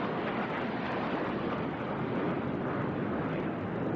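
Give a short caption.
Jet aircraft in flight.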